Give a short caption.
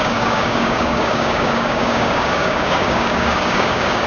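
Boat engine running with a steady low drone, mixed with water wash and wind noise.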